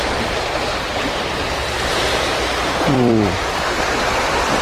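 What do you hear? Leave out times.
Small waves breaking and washing up the beach with wind on the microphone, a steady rushing noise.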